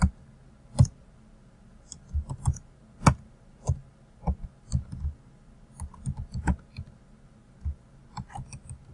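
Computer keyboard being typed on: irregular key clicks, some coming in short quick runs with pauses between.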